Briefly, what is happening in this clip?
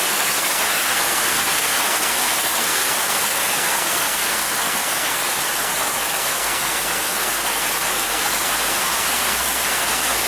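Heavy rain falling steadily, a dense even hiss.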